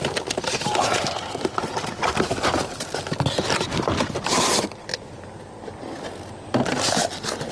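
A cardboard speaker box being opened and its cardboard packing insert pulled out: irregular rustling, scraping and tapping of cardboard, with louder rustles about four seconds in and again near the end, separated by a quieter moment.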